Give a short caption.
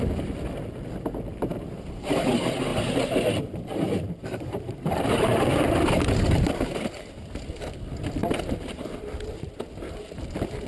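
Downhill mountain bike descending at speed, heard from a helmet-mounted camera: wind rushing over the microphone mixed with the rattle and crunch of tyres and bike over a wooden boardwalk and rough dirt and gravel trail.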